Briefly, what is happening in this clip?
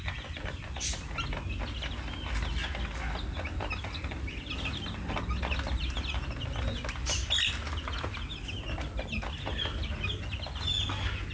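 Fifteen-day-old chicks peeping while they peck grain from a feeder tray, with scattered small taps and wing flutters.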